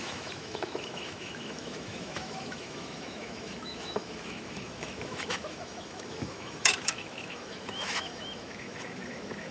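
Lakeside outdoor background with small birds chirping in short repeated calls, scattered light clicks and handling noises, and one sharp knock about six and a half seconds in.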